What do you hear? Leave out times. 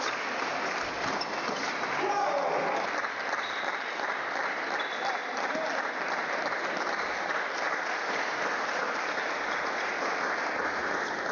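Busy table tennis hall: a steady hubbub of many voices mixed with the quick clicking of balls on bats and tables from several matches at once.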